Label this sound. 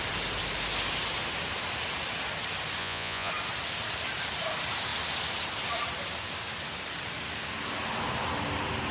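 ambient noise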